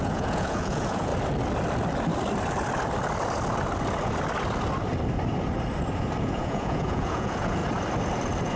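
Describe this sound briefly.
BR Class 37 diesel locomotive 37216, with its English Electric V12 engine, hauling the train: a steady loud engine drone mixed with wheel-on-rail rumble and air rushing past the open carriage window.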